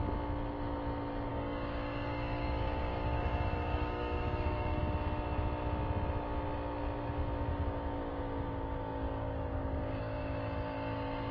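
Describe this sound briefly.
Honda C70's single-cylinder four-stroke engine running through a banana-style aftermarket exhaust as the motorcycle cruises.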